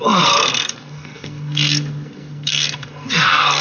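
Ratchet wrench being worked in four strokes about a second apart, each a short run of clicks, over a steady low hum.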